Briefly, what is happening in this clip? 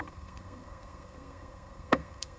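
A stick stirring water in a plastic bucket, mixing in a dose of insecticide concentrate: sloshing with irregular knocks of the stick against the bucket.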